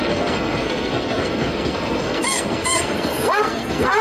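A Doberman barking in short calls in the second half, the loudest coming near the end, over a steady background hubbub.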